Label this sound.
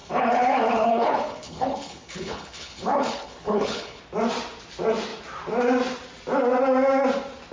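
dog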